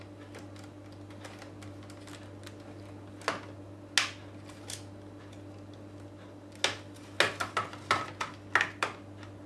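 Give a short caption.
Plastic clicks and knocks from a Samsung NP300V5A laptop's case as it is turned over, set down and worked at along its edge. The knocks come one at a time.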